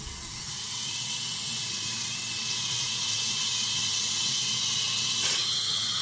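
High-speed dental handpiece whining steadily with a hiss of air and water spray as it grinds down teeth, the preparation shaving for crowns and veneers. A second, lower whine joins near the end.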